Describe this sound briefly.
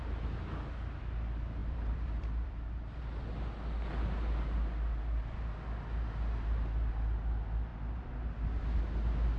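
Outdoor ambience beside a seaside road.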